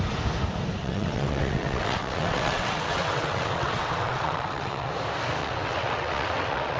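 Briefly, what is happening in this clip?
Jet engines of a large four-engine freighter on the runway.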